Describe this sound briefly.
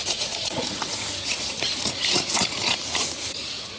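Knife blade scraping scales off a dientudo on a wooden log while cleaning it: a run of quick, irregular rasps and clicks.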